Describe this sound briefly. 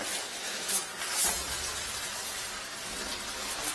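Irregular knocks, clatters and scrapes of hands and gear being moved about in a concrete sump pit.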